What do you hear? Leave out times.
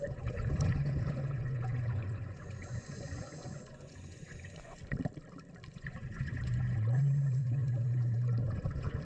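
Underwater sound picked up through an action camera's waterproof housing: muffled water movement and bubbling.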